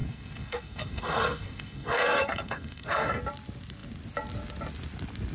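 A utensil stirring and chopping a burger into sizzling potatoes in a hot pan: three scraping strokes about a second apart, the loudest a little over one and a half seconds in, then a fainter one.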